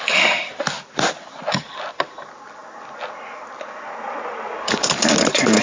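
A few separate clicks of keys pressed on a BrailleNote Apex braille keyboard, with a soft rustle just after the start; about five seconds in, fast speech starts.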